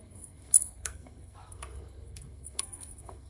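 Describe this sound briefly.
Small bell on a kitten's collar jingling on and off as the kitten rolls and bats at a toy, with light taps and scratches on a tiled floor.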